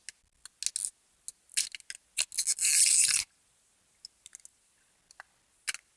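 Plastic snack wrapper crinkling and crackling as it is handled: scattered sharp crackles, a longer crinkly burst about two and a half seconds in, then a few faint ticks near the end.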